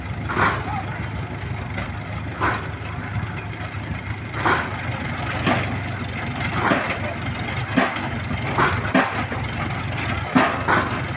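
Engine-driven winch of a piling rig running steadily, with repeated sharp metallic clanks about every one to two seconds that come closer together in the second half.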